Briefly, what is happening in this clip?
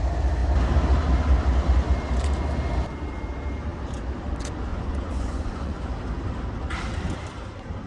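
A train passing close by.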